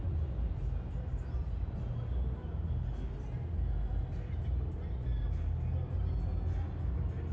neoscenes: late night George Street